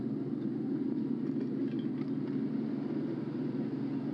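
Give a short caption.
Motor vehicle engines running with a steady, dense rumble on an old cine-film soundtrack.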